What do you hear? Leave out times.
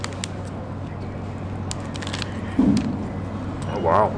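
Someone chewing a bite of chicken pie, with the plastic bag around it crinkling in scattered sharp clicks over a steady low hum.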